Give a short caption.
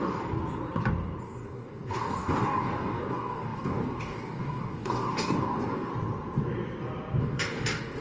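A rubber handball being slapped by hand and smacking off the walls of a four-wall court during a doubles rally: several sharp smacks spread through.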